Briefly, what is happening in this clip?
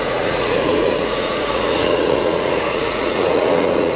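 Vacuum cleaner running steadily with a high whine, its crevice nozzle being drawn through a shedding cat's fur.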